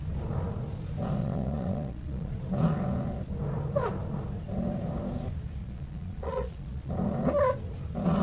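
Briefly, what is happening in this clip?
Domestic cats growling during mating.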